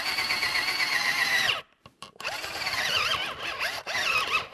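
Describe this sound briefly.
A cheap 18-volt High Spec cordless drill boring a 1-inch spade bit into a wooden board.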